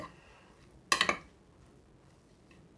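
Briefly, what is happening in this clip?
Metal spoon clinking against a glass dish while tossing macaroni salad: faint, sharp clicks at irregular intervals, about six in all, one of them a quick double.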